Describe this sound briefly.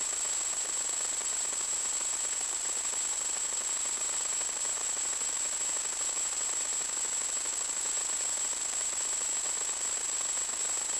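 Steady hiss of static with a constant high-pitched whine, unchanged throughout, from the audio channel of an analog 1.2 GHz FPV video link carrying no live sound.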